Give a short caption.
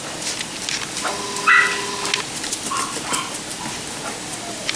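Dogs whimpering and giving short yips, with light clicks of puppy claws and toys on a tile floor.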